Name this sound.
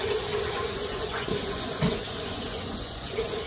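water tap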